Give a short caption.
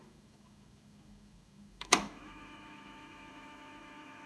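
Built-in cassette deck of a Commodore PET 2001.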